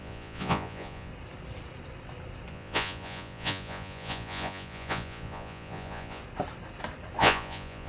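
Handling noise from a cardboard 2021 Panini Prizm football mega box: a handful of separate taps and scrapes of cardboard under the hands, with a longer rustle near the end as the box's flaps are pulled open.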